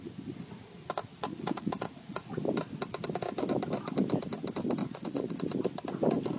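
Fishing reel clicking rapidly on a rod fighting a large halibut, a regular run of about ten ticks a second that starts about a second in and stops near the end, over a low rumble.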